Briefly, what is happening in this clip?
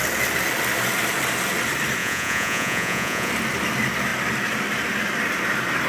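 H0-scale model train, a BR55 steam locomotive model hauling armoured-train wagons, running on the track: a steady whirr of its electric motor with the rattle of wheels on the rails.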